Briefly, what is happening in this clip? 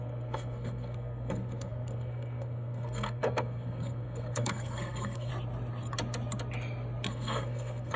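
Irregular metal clinks and knocks as a pry bar levers the rusty lower U-joint of a Silverado intermediate steering shaft off the steering gear. A steady low hum sits underneath.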